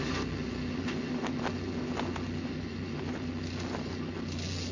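Steady low engine-like rumble with a constant hum, broken by scattered sharp clicks.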